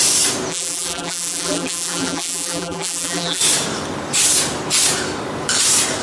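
Aerosol spray paint can hissing in short, rapid bursts, about two a second, as the hull of a model boat is sprayed with coats of hull paint.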